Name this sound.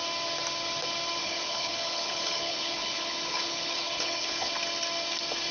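machine hum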